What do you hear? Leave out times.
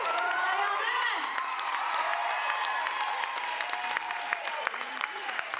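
Concert audience cheering, whooping and applauding, a dense mix of clapping and shouts that runs without a break.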